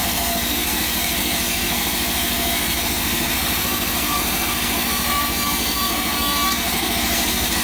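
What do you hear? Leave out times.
Large vertical band saw running steadily while a slab of wangkal wood is fed through it, a dense mechanical noise over a low hum.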